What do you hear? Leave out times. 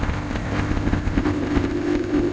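BMW race car's engine at racing speed, heard from inside the stripped, caged cabin.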